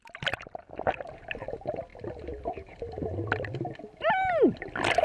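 Water sloshing and gurgling against a camera at the surface as it goes under, with a few sharp clicks early on and muffled noise once it is underwater. About four seconds in, a brief pitched sound rises and then falls.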